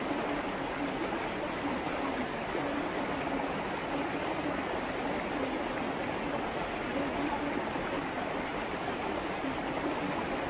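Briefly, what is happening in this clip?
Recorded river sounds: a steady rush and trickle of flowing river water.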